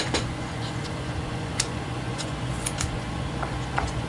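Trading cards and rigid plastic top loaders being handled on a table: a short rustle at the start, then a few sharp light clicks and taps as the card and plastic knock together, over a steady low hum.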